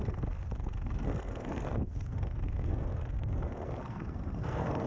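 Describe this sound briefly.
Wind buffeting a helmet camera's microphone during a descent under an open parachute canopy.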